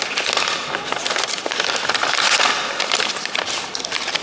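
Paper envelope being opened and the card inside handled right at a lectern microphone: crinkling and rustling paper with scattered clicks, and a louder stretch of crinkling about two and a half seconds in.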